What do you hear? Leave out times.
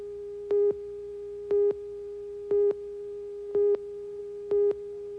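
Countdown-slate tone for a broadcast tape.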